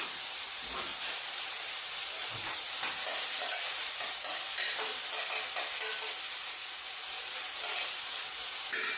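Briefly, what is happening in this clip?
Sea bass fillets sizzling steadily as they pan-fry, with sharp knocks and scrapes of a utensil against the pans now and then.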